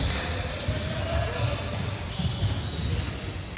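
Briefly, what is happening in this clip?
A basketball being dribbled on a hardwood gym court during play, with sneakers squeaking and players' indistinct calls, all echoing in a large hall.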